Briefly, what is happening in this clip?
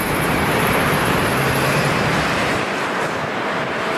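Steady jet engine noise of an airliner on final approach.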